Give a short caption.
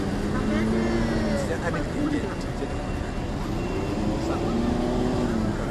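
City street traffic: a steady low rumble of buses and cars.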